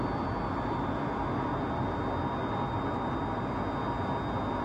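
Steady jet airliner cockpit noise played by a flight simulator's sound system: an even engine and airflow rush with a thin, faint high whine over it.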